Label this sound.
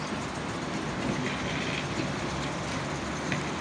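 streetcar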